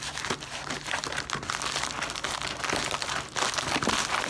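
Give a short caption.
A plastic USPS mailer bag crinkling as it is handled and cut open with scissors: irregular crackles with sharper bursts.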